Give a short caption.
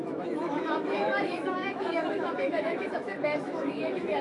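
Softer, more distant speech with the chatter of other voices in a room, quieter than the close-miked voice on either side. It fits a question being put from off the microphone during an interview.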